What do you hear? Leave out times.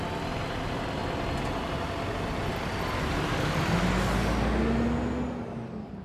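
Truck engine heard in two passages.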